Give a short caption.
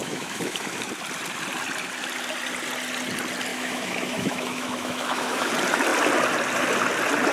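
Water rushing and splashing around the plastic barrel hulls and the electric trolling motor's propeller wash as the boat moves along. It grows louder later on as the boat passes close.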